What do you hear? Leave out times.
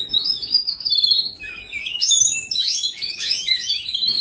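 Domestic canaries singing: a dense, unbroken run of rapid high trills and twittering chirps.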